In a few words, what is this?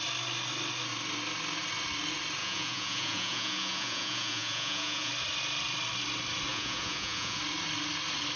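power drill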